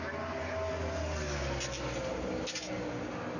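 NASCAR Cup Series stock car's V8 engine running at speed on the track, its pitch falling slowly as it goes by.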